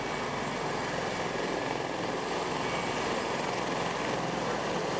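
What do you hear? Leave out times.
Sikorsky CH-53K King Stallion heavy-lift helicopter running on the ground, rotors turning, with the noise of its three GE T408 turboshaft engines.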